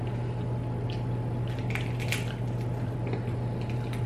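Snow crab legs being snapped and pulled apart by hand: a few short sharp cracks of shell with wet squishing, over a steady low hum.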